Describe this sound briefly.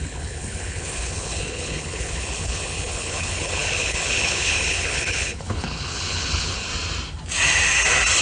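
Breath blown through chewing gum to inflate a large bubble-gum bubble.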